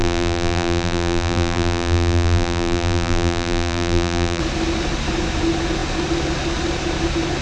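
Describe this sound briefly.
Electric motor and hydraulic pump of a 1968 Cutlass convertible power top running steadily: an even hum with a steady whining tone, driving the top's hydraulic cylinders.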